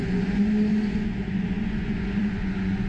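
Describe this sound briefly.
Car engine pulling hard in a lower gear, heard from the cabin with the window open.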